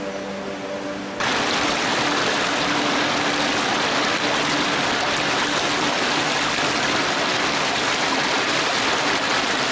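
A shallow stream splashing over rocks in a small cascade: a steady rush of water that cuts in suddenly about one and a half seconds in.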